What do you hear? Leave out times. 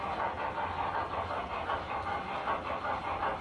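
Tinplate model steam locomotive running on three-rail track: a steady rush of metal wheels and motor on the rails with a fast flutter, along with the puffing of its smoke unit.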